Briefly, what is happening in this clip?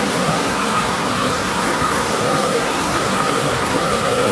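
Millet milling plant machinery running: a steady, loud wash of machine noise with several hums held over it.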